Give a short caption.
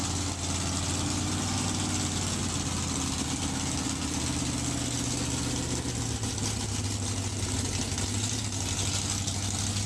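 Dirt-track modified race car's engine idling loudly and steadily.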